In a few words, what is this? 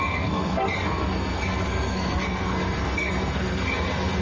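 freight train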